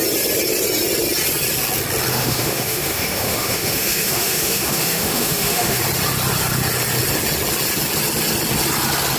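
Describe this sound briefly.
Wind and road noise on the microphone of a moving bicycle.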